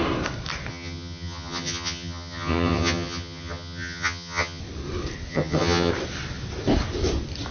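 Small plastic sauce sachet crinkling and clicking as it is handled and torn open: faint, scattered sharp ticks and crackles.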